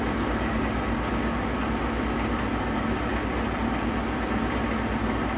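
Pinacho SP/250 lathe running with its carriage under power feed at an increased feed rate: a steady mechanical hum from the drive and feed gearing, with a fast, even low pulsing underneath.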